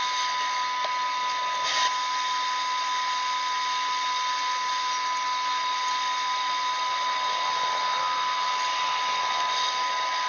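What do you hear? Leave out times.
Metal lathe turning a metal bar, its cutting tool taking a cut: a steady high whine over the machine's hum.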